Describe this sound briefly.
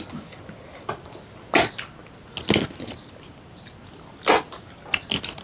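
Close-miked mouth sounds of someone eating rice and curry by hand.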